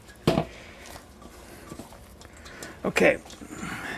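Hand handling sticky bread dough in a stainless steel mixer bowl: faint small clicks and rustles, with one sharp knock about half a second in as the bowl is handled.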